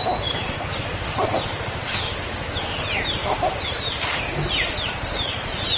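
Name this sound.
knocking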